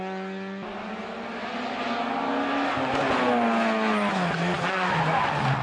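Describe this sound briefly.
Peugeot 106 rally car's engine revving hard at full throttle up a hillclimb. The pitch climbs again and again and drops back at each gear change or lift.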